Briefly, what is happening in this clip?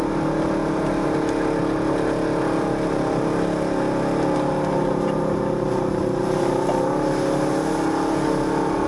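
Engine of a 1000 cc sport side-by-side (UTV) running under steady throttle at trail speed, recorded onboard. Its pitch dips and picks back up a few times as the driver eases off and gets back on the throttle.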